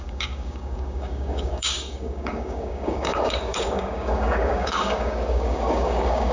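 Small hand tool clicking and scraping against a plastic-and-metal lamp fixture as a glued-on part is worked loose: scattered sharp clicks and taps with rustling handling noise, over a steady low hum.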